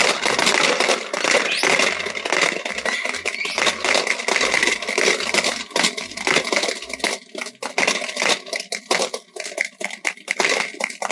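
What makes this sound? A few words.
popcorn eating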